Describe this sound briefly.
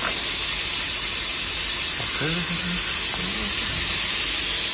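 Steady hiss and hum of an automatic bottle filling and capping line running.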